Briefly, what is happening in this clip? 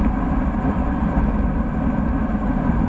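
Steady rush of wind and tyre-on-road rumble picked up by a bike-mounted camera on a road bike riding at speed.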